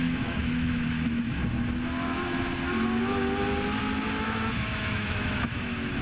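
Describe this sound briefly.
A 1965 Shelby Cobra's Ford V8 racing engine, heard from the open cockpit at racing speed.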